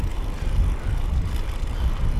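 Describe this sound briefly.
Mountain bike riding over a trail: wind buffeting the microphone over the rolling rumble of the tyres and the bike rattling.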